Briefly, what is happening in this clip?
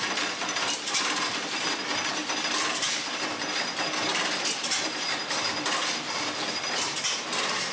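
Small antique stationary gas engines running, a steady dense clatter of overlapping clicks and knocks from their valve gear and flywheels.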